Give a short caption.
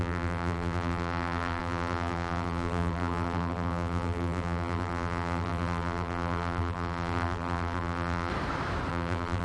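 Steady running noise of a train heard from the driver's cab at speed in a tunnel: a continuous low rumble with a steady hum.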